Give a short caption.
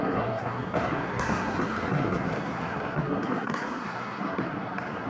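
Ball hockey play on a gym's wooden floor: a run of sharp clacks and knocks from sticks and the ball, echoing in the hall.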